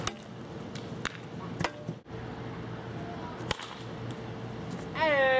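Sharp cracks of a plastic wiffle ball bat hitting a wiffle ball, four of them spread through the first few seconds. Near the end comes a short loud shout that drops in pitch and then holds.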